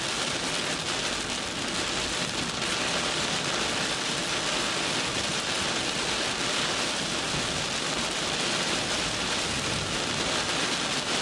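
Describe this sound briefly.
Heavy rain beating steadily on a car's roof and windshield in a thunderstorm downpour, heard from inside the cabin.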